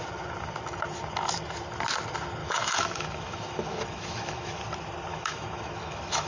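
Hot Wheels blister card being opened by hand: the clear plastic blister crinkles and snaps and the cardboard backing tears. It comes as scattered short crackles, bunched most thickly around two to three seconds in.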